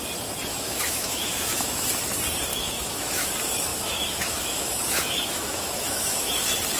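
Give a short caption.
Steady high-pitched insect chorus of crickets or cicadas, with a repeating shorter chirp under it and a few faint clicks.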